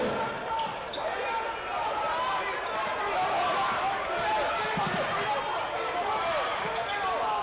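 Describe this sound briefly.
Arena sound of a basketball game: a basketball bouncing on the hardwood court amid a steady hubbub of voices.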